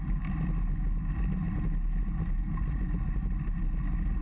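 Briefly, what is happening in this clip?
Steady, loud wind and road rumble picked up by a microphone mounted on a moving road bike, a continuous low drone with no break.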